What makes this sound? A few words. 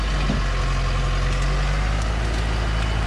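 truck engine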